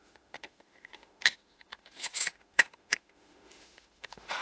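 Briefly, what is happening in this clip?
Shotshells clicking into the tubular magazine of a Mossberg 835 Ulti-Mag 12-gauge pump shotgun as it is loaded, a string of sharp metallic clicks.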